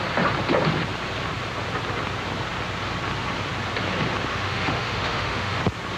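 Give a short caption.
Steady rushing noise from an old film soundtrack.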